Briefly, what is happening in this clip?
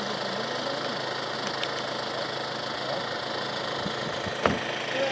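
A parked Hyundai minivan's engine idling steadily.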